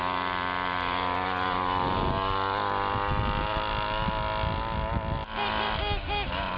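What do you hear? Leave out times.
Small pocket-quad engine of a large-scale R/C trophy truck running at high revs as the truck drives past at speed.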